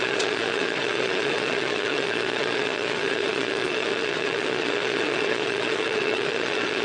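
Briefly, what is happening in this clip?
A steady mechanical hum with a constant tone that does not change, like a motor running in the room.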